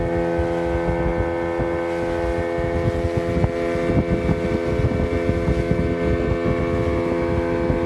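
A small wooden fishing boat's engine running steadily at cruising speed, with wind buffeting the microphone and the water rushing past the hull.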